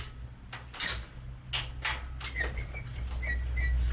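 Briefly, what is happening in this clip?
Repeated clicks, knocks and clatter of a bicycle being handled and worked on.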